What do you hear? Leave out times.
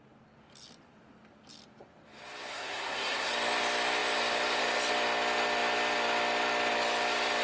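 A few short scraping clicks.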